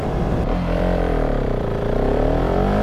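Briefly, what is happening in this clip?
Husqvarna 701's single-cylinder engine under hard acceleration.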